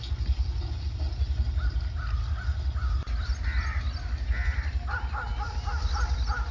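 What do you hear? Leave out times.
Crows cawing repeatedly over a steady low rumble.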